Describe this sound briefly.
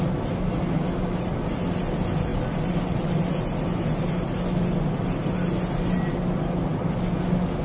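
Soft paintbrush strokes rubbing on a small ball, over a steady low hum.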